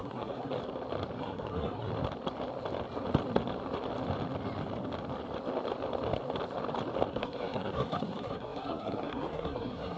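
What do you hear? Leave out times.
Plarail battery-powered toy train running on plastic track, heard from the camera car riding on it: a steady motor hum with a continuous rattle and small clicks of the wheels over the track.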